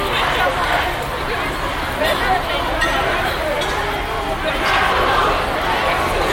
Luis Moya, Centro Histórico de la Cdad. de México, Centro, Cuauhtémoc, Ciudad de México, CDMX, Mexiko - Boys Scouts Parade
Working on our (O+A) installation "Resonating Mexico City we encountered a Boy Scouts Parade next to our venue at Laboratorio Arte Alameda